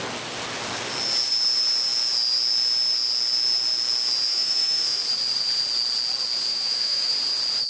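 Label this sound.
ultrasonic cleaner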